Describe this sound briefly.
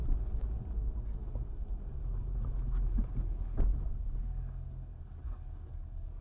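Off-road vehicle heard from inside its cabin as it drives slowly along a snowy, rutted trail: a steady low rumble from the engine and drivetrain, with scattered knocks and thumps as it goes over bumps.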